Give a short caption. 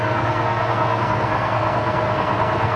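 Vehicle engine idling steadily, a constant hum with a high steady whine over it.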